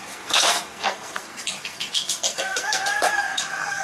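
A rooster crows once, one level call held for about a second and a half in the second half. Before it there is a loud brief scrape, then clicking as hands stir snails in an aluminium bowl.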